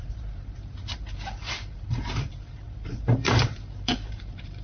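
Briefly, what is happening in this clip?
Parts of a Makita 9237C polisher being handled during disassembly: scattered clicks, knocks and clatter of metal and plastic pieces taken apart and set down on a hard floor.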